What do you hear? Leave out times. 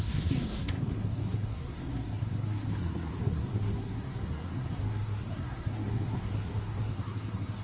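A steady low hum.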